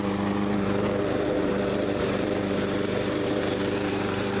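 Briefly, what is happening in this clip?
Troy-Bilt TB360 walk-behind lawn mower running at a steady speed under load, its blade cutting and side-discharging leaves and twigs without slowing down.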